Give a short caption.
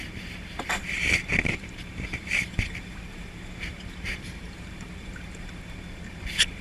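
A boat's engine running steadily under a faint steady high whine, while crab shells clatter and knock against each other and the metal sorting table as crabs are sorted by hand.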